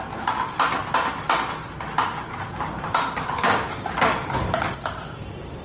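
Metal spoon beating ghee, curd, sugar and baking soda in a stainless steel bowl, clacking against the bowl about three times a second as the mixture is whipped frothy, then stopping about four and a half seconds in.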